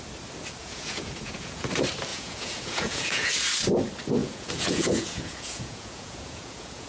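Large sheets of drawing paper being handled: a short rustle and slide of paper about halfway through, with a few light knocks and taps as one page is put down and the next picked up.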